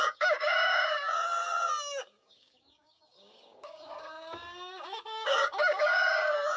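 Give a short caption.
A rooster crowing again and again.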